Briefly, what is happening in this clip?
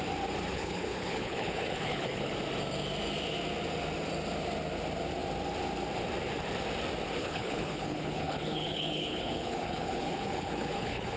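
Go-kart motor heard from the driver's seat while lapping, its pitch slowly rising and falling as the kart speeds up and slows through the corners, with a few brief higher hisses.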